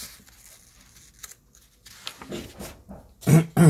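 Paper rustle as a page of a softcover price-guide book is handled at the start. Near the end come two short, loud vocal sounds, about half a second apart, each falling in pitch.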